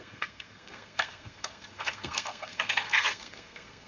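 Scattered light clicks and taps from hands handling the open cassette deck's metal chassis, irregularly spaced, with a small flurry about three seconds in.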